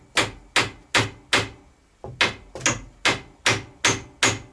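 Hammer driving nails into wooden laths, about three even blows a second with a short pause a little before halfway.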